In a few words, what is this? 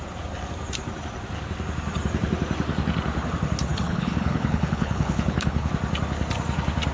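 engine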